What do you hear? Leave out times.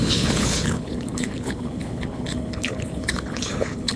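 Close-up eating sounds of two people eating chicken curry and rice by hand: chewing and biting, with fingers scraping and mixing rice on metal plates making many small clicks and scrapes.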